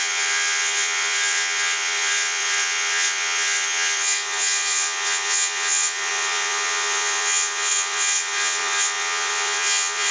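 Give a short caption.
Handheld rotary tool with a small carving bit running at a steady high speed and grinding into a wooden lure blank: a constant motor whine with a rasping cut over it.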